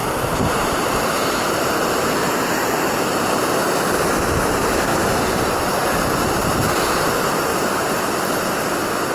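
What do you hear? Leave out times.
Sea surf washing in over a boulder-and-pebble beach, a steady rushing wash of waves on the stones.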